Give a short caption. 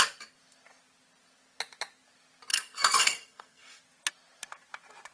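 Stainless steel saucepan and kitchenware clattering.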